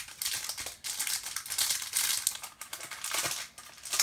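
Foil Pokémon booster pack wrapper crinkling as it is handled, rustling on and off.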